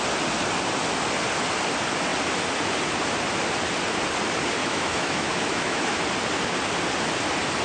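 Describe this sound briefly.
Upper Gauley River whitewater rapid rushing: a loud, steady noise of crashing waves that does not let up.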